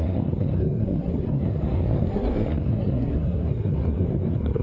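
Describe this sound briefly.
Steady low rumble of wind buffeting the microphone of a bicycle-mounted camera while riding at speed, with traffic noise from the road mixed in.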